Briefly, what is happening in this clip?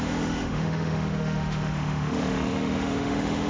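Motorcycle engine accelerating through the gears: the pitch climbs.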